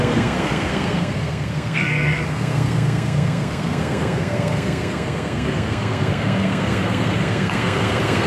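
A cat gives one short meow, falling in pitch, about one and a half seconds in, over a steady low hum of background noise.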